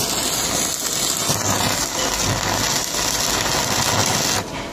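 Stick (MMA) welding arc crackling steadily as a Victor MMA-200 DC inverter welder burns an electrode, then breaking off abruptly about four and a half seconds in.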